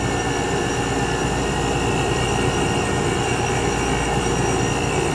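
Reciprocating R12 refrigeration compressor of an Excellence ERT-235 mini refrigerator running with a steady hum. The owner takes its sound as a sign that the system still holds its refrigerant charge.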